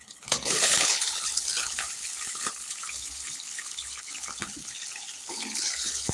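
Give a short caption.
Chopped tomatoes, onions and bell pepper sizzling in hot oil in a stainless steel pan, a steady hiss with a few taps and scrapes of a wooden spoon stirring.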